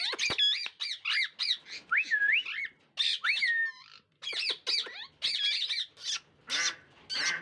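Plum-headed parakeets squawking and chattering: a rapid string of short, high-pitched calls that swoop up and down in pitch, turning to harsher squawks near the end.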